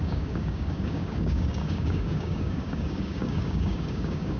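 Moving NYC subway train on the elevated 7 line, heard from aboard: a steady rumble of wheels on rail with a couple of sharper clacks over rail joints, the loudest about one and a half seconds in.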